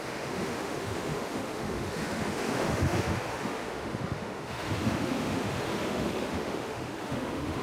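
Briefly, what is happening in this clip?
Sea surf washing steadily on the beach below, with wind blowing across the microphone.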